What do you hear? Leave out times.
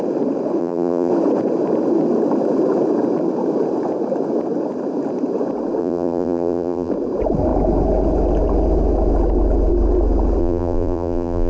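Steady rushing water noise recorded underwater.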